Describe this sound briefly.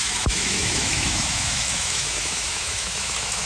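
Steady rain falling on a pool and rocks.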